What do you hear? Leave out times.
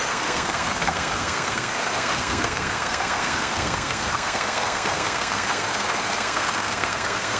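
Steady rush of running water with no distinct calls or knocks.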